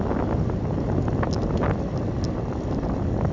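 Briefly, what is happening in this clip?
Wind buffeting the microphone of a bicycle-mounted Cycliq camera while riding, over a steady road rumble, with scattered small clicks and knocks from bumps in the road.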